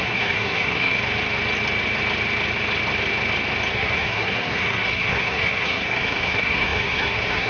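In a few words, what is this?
tractor engine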